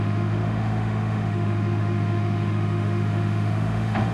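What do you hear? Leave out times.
Case 580SM backhoe loader's four-cylinder diesel engine running, its speed stepping up and down several times.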